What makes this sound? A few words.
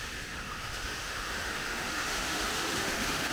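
surf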